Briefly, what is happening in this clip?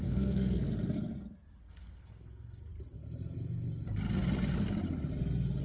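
Several American alligators bellowing.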